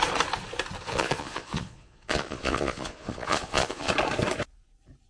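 Paper bag and plastic produce bags crinkling and rustling as groceries are taken out and set down, with a short lull about one and a half seconds in. The sound stops suddenly near the end.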